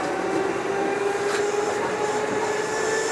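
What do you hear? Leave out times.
Kintetsu 2430 series electric train running, heard from inside the passenger car: a steady rumble of wheels on rail with a motor whine whose pitch rises steadily as the train gathers speed.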